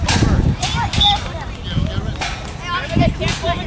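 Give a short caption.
Indistinct voices of sideline spectators and players calling out, with many short, sharp knocks scattered through.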